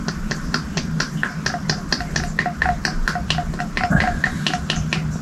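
Vegetable oil being poured through a funnel into the steel tank: a quick, even run of small glugs and clicks, about seven a second. There is one louder knock about three and a half seconds in.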